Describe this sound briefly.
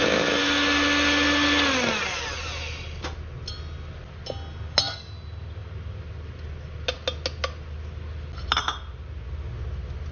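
Sharp electric hand mixer running steadily, its beaters whipping softened butter and powdered sugar in a stainless steel bowl.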